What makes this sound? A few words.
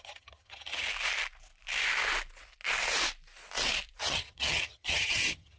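velcro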